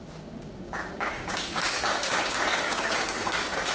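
Audience applauding, starting about a second in: many hands clapping together.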